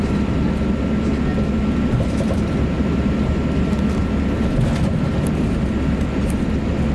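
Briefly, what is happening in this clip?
Cabin noise of an Airbus A350-900 taxiing: a steady low rumble.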